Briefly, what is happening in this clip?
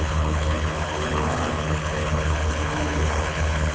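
X1400 industrial multirotor drone hovering, its motors and propellers giving a steady low hum made of several tones that waver slightly in pitch as the motors adjust.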